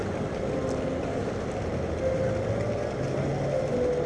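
A boat engine running steadily at low speed: an even low rumble with a faint hum over it.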